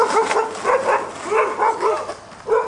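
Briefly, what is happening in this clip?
Skateboard wheels rolling loudly on rough pavement.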